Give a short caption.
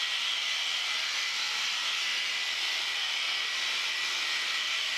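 Corded electric sheep shears running steadily as they clip through a ram's wool, a constant high buzz with a steady whine.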